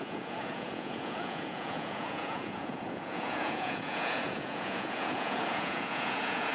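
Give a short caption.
Atlantic surf breaking and washing up the beach: a continuous rush of water that swells and eases as each wave breaks and runs out over the sand.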